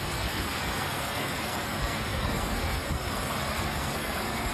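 Steady noise of strong cyclone wind and heavy rain, with low gusts buffeting the microphone.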